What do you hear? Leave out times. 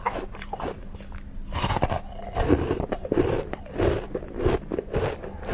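Close-up crunching and chewing of ice: pieces of carbonated ice bitten and crushed between the teeth in rapid, dense crunches.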